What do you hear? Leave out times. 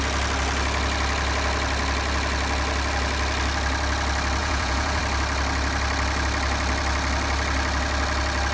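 Ford 2000 tractor engine idling steadily.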